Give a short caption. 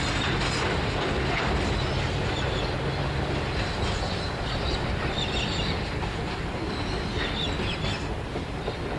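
Grain hopper wagons of a freight train rolling past, wheels clicking over the rail joints with occasional faint wheel squeal.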